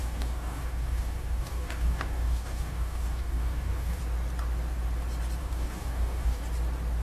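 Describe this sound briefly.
Stylus scratching and lightly tapping on a graphics tablet, with scattered faint strokes, over a steady low hum.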